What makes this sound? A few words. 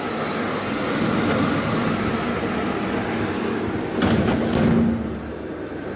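microwave oven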